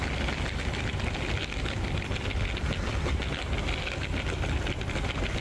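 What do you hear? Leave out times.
Steady, loud rumble of road traffic and vehicle engines, heaviest in the low end, with no let-up.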